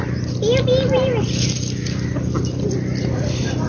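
Backyard chickens crowding round scattered feed, with one short call about a second in and light scratching and pecking sounds.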